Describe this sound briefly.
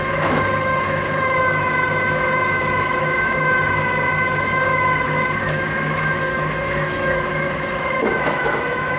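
Countertop electric pasta machine running with a steady motor whine and hum while a sheet of pasta dough is fed through its rollers.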